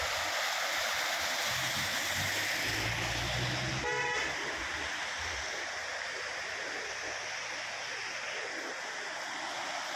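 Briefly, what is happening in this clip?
Steady rush of flowing floodwater.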